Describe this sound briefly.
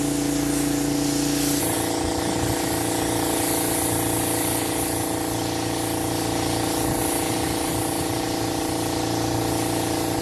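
Small air compressor running with a steady hum, under the hiss of a spray gun.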